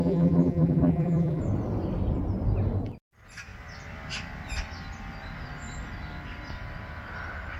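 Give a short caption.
Outdoor garden ambience.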